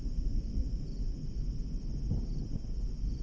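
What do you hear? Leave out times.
Distant thunder rumbling low and continuously, with crickets chirping in a fast, steady pulse high above it.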